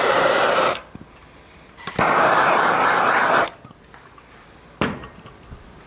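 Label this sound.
gas torch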